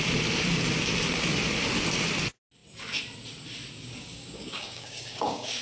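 Heavy rain pouring steadily onto a courtyard, cut off abruptly about two and a half seconds in. Then a quieter room with a few sharp clinks and knocks of dishes being handled, loudest near the end.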